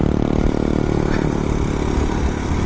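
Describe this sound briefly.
Motorcycle engine running steadily under way, over a steady wind rumble on the mic. It is making a noise the rider says it should not make even after an engine-oil change, which he fears is an engine problem.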